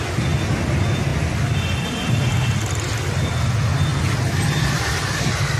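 Busy city street traffic: a steady rumble of motorbike and car engines passing.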